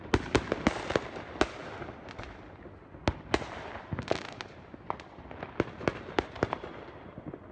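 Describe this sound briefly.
New Year's fireworks going off.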